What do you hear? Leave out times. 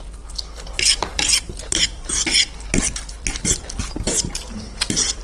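Metal forks scraping and clinking on plates as two people twirl and eat chowmein noodles at speed, with slurping mouth sounds among the irregular clicks.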